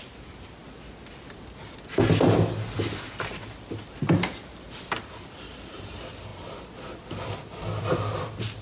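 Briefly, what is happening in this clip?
Scattered handling noises from a stretched canvas being tilted by gloved hands: soft rubs and a few knocks of its wooden frame on the table.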